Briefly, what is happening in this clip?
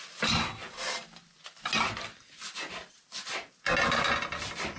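A non-stick frying pan being handled on a gas stove: scraping and knocking as a cooked gaygana pancake is turned out of the pan and the pan is moved on the grate. There are many short knocks.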